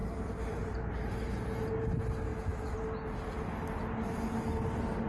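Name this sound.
traffic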